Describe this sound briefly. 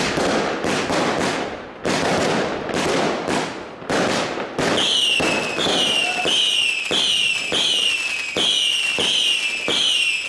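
Fireworks going off in rapid succession: a dense run of bangs and crackles.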